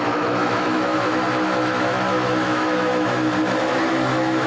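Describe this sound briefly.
Chevrolet S-10 Pro Stock Mini pulling truck's engine at full throttle dragging the weight-transfer sled.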